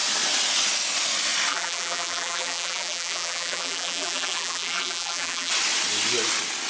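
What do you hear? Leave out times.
A strong jet of water from a garden hose beating on wet soil and pooled water: a steady hissing spray, hard enough to make the water froth.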